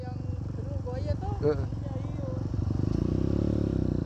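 Trail motorcycle engine running under way, its pulse growing louder about three seconds in as the throttle opens. A faint voice is heard over it in the first couple of seconds.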